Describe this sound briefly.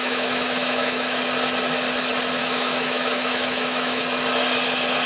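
Milling machine spindle running steadily with an even motor hum and no cutting, as an edge finder is used to find the work's centre.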